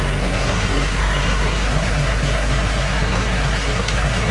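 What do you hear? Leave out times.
Engine of a log-laden truck running steadily while the truck is stuck in mud, with a few faint clicks.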